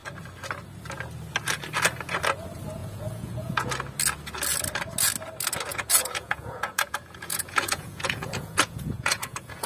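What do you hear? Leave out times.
Ratchet wrench clicking in quick runs as it backs out the engine cover's bolts.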